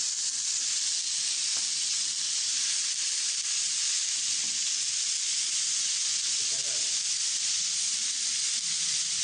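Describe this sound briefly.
Marinated minced meat sizzling steadily as it fries in hot oil in a nonstick pan, stirred with a wooden spoon.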